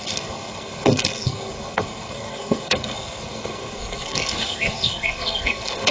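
Small birds chirping in short repeated calls a little past the middle, over a faint steady hum, with a few sharp knocks and clicks scattered through; the loudest knock comes about half a second in.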